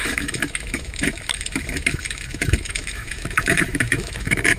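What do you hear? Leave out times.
Underwater sound heard through a diving camera's housing: a steady hiss with scattered sharp clicks and knocks.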